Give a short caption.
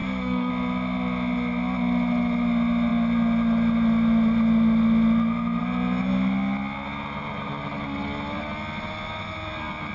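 Honda CBR 1000 sport bike's inline-four engine at track pace, heard from on board: revs climbing and falling through the gears, with quick drops at a few shifts, over steady wind rush.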